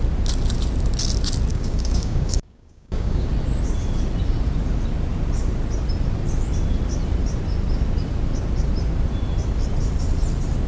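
Trail camera's ambient outdoor audio: a steady low hiss and rumble with scattered short high chirps of birds and insects. The sound drops out for about half a second just under two and a half seconds in, where one camera clip ends and the next begins.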